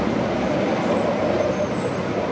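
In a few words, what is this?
light rail vehicle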